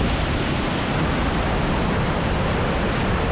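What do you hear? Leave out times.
Fast mountain beck in winter spate, whitewater rushing and tumbling over rocks as a steady, loud rush.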